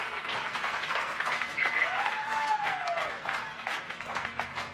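A group of people clapping and cheering, with one drawn-out whoop that rises and falls about two seconds in; the clapping eases off slightly near the end.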